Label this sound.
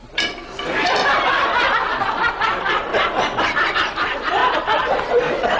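laughter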